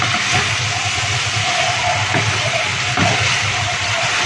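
Vegetables and meatball slices sizzling in a wok as a wooden spatula stirs them, with a few light knocks of the spatula against the pan.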